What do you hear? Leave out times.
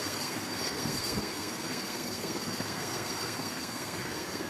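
Aircraft carrier flight deck noise: jet engines running, with a steady high whine over a dense roar.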